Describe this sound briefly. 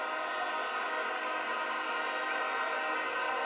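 Many plastic horns (vuvuzelas) blown together by a rally crowd: a dense, steady blare of overlapping held notes that shift slowly.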